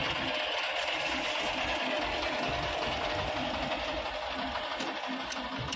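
A small car's engine running steadily as the car pulls off the ferry and moves along a dirt road.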